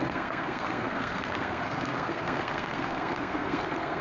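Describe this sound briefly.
Steady rushing of a flowing river or stream.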